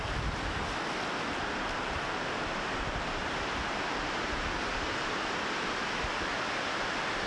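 Steady rushing hiss with uneven low rumbling buffets underneath: wind blowing on the microphone of a camera that is moving.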